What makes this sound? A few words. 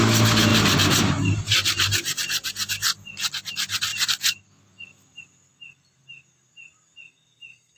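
rotary tool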